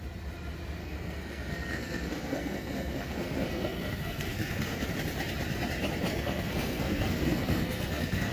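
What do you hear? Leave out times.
Long freight train's cars rolling past close by: a steady rumble with the clickety-clack of steel wheels over the rail joints.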